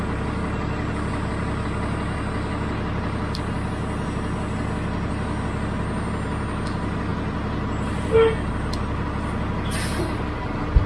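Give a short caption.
Inside a city bus: a steady engine idle while it stands.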